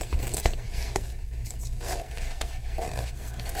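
Metal zipper on a wallet being worked in a few short strokes, with scattered clicks and handling noise as the wallet is turned over.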